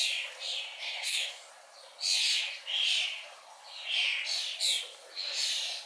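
Common starling fledglings begging for food: harsh, hissing calls repeated about twice a second.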